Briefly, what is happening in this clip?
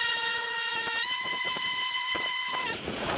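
Wind buffeting the microphone along with handling noise.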